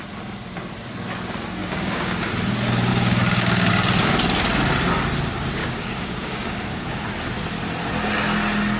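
A motor vehicle's engine passing by, its hum swelling to loudest about three and a half seconds in and then fading, with low voices under it.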